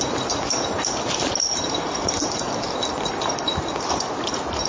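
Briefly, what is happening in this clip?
Footsteps on a woodland path, with scattered light high ticks and jingles throughout.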